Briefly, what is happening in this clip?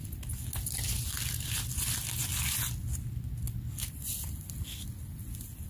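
Dry fallen leaves rustling in irregular spurts as a gloved hand picks mushrooms out of the leaf litter.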